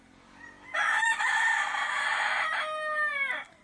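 A rooster crowing once, starting about a second in. The long call falls in pitch as it ends.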